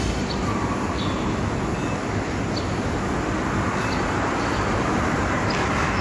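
Steady outdoor background noise with a few faint short ticks.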